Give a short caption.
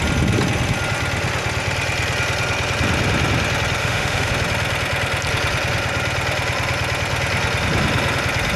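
Old BMW motorcycle engine ticking over at low revs, running steadily.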